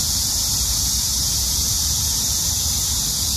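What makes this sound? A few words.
insects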